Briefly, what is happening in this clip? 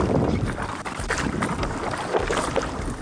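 Wooden canoe pushing through flooded shoreline grass and brush: stems rustling and scraping along the hull over the swish of water.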